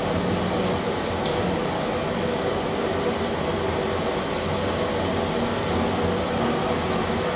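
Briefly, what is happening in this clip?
2012 SMW traction elevator car travelling through its shaft: a steady ride hum and rumble with a few faint ticks.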